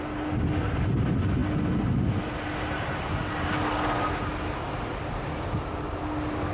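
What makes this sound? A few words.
jet aircraft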